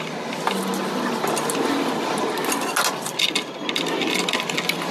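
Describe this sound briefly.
Small clicks, taps and rattles of needle-nose pliers and wiring being handled inside a plastic RC boat hull.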